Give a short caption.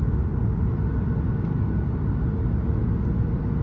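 Steady cabin roar inside a Boeing 737-8 MAX on final approach: CFM LEAP-1B engine and airflow noise, mostly low rumble.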